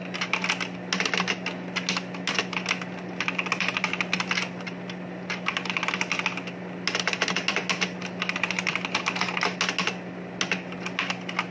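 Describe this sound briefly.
Typing on a mechanical keyboard.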